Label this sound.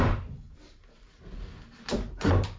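hammer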